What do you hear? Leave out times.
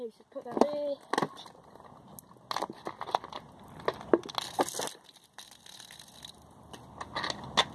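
Plastic drink bottle being handled and shaken out, with irregular crackling clicks and knocks from its thin plastic.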